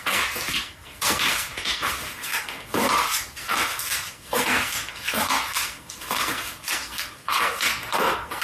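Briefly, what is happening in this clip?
Stiletto high heels clicking on a tile floor.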